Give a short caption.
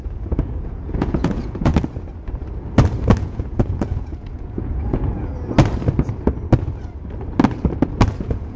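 Aerial fireworks shells bursting.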